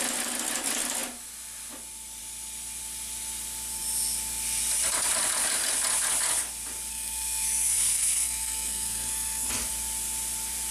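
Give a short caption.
Working model of a Marion 91 steam shovel running: its small engine and gearing clatter over a steady hiss.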